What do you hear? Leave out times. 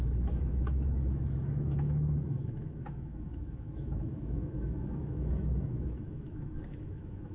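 The DAF XF 530's straight-six diesel heard from inside the cab on the move.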